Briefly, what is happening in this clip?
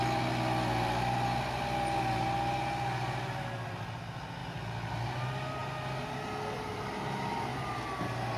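Kubota M9540 tractor's four-cylinder diesel engine working under load while grading soil, its note rising and falling with the load.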